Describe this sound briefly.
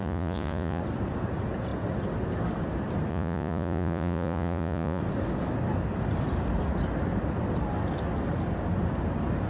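Steady low rushing of wind on the microphone and water moving around a kayak's hull on a choppy river.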